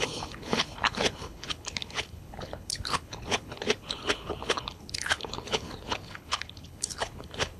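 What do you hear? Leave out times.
A person biting and chewing raw tomato slices close to the microphone: a steady run of short, crunchy clicks.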